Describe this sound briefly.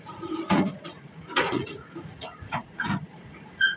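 Eating by hand off banana leaves: a string of separate clicks, smacks and crackles of fingers, leaf and chewing.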